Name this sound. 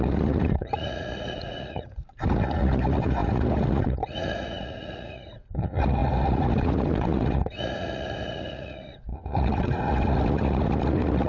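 snorkel breathing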